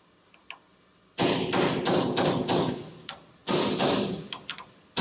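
Hammer blows on a seal and bearing race driver, tapping a new axle seal into the end of a Ford 9-inch rear axle housing until it seats. After about a second and a half of quiet, a run of sharp, ringing knocks comes about three a second, with a short pause in the middle.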